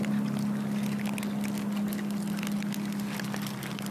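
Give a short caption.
Several cats crunching and munching their food close to the microphone: a continuous run of small sharp crunching clicks.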